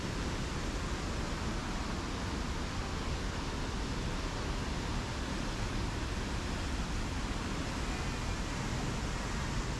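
Steady rush of a large waterfall and the fast-running river below it.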